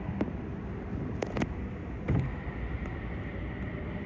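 Station platform ambience: a steady hum with a faint high tone, broken by a few sharp clicks and knocks in the first two and a half seconds.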